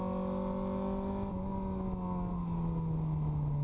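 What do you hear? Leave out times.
Mazda Miata 1.6-litre four-cylinder engine running hard in a lightweight track car.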